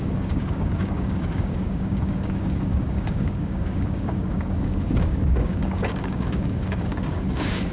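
Steady low road and engine rumble heard inside a moving car's cabin, with a brief louder rush of noise near the end.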